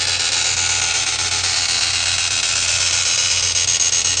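Small benchtop bandsaw running and cutting through thin aluminum sheet: a steady, loud, high-pitched cutting noise over a low motor hum.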